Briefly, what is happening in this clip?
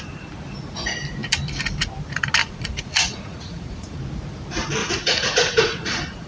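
Plastic clicks and clacks of a Lego Technic toy gun being handled and worked.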